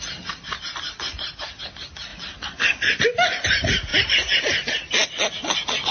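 Continuous laughter in quick, short pulses, growing louder about halfway through, with a few squealing rises and falls in pitch.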